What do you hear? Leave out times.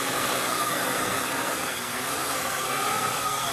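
Vivitar Skyview quadcopter's four propeller motors whining steadily as it hovers low.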